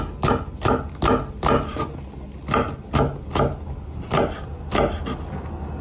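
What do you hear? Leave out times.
A kitchen knife chopping long green peppers on a wooden cutting board.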